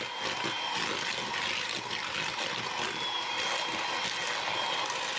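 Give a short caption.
Electric hand mixer running, its twin beaters creaming margarine and sugar in a plastic bowl, with a steady motor whir and the beaters clattering against the bowl.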